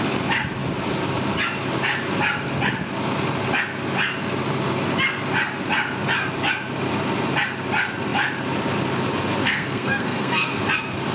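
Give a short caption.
A dog barking repeatedly in short bursts of several barks at a time, over the steady running of a lorry engine.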